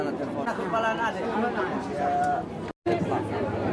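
Background chatter of a crowd, several voices talking at once at moderate level, with a brief total dropout just before three seconds in.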